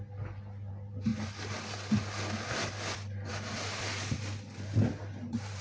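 A towel and a plastic bag being pulled off a pot of yeast starter, rustling in two stretches, with one thump about four and a half seconds in. A low steady hum runs underneath.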